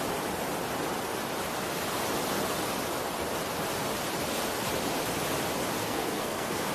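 Steady, even rushing noise with no pitch, rhythm or separate events.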